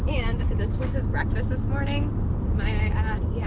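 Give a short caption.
Steady low drone of a pickup truck's engine and road noise, heard from inside the cab while driving.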